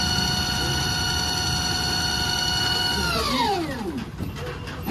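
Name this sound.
electric scooter motor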